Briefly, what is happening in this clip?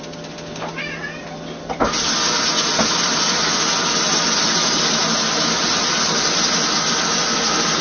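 A few light knocks.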